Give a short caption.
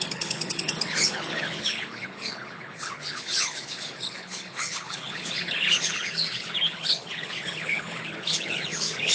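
Many caged budgerigars and lovebirds chirping and chattering together.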